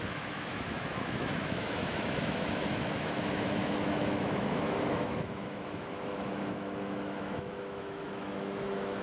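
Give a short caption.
Surf breaking and washing up the beach, with wind buffeting the microphone and the sound swelling and easing with the waves.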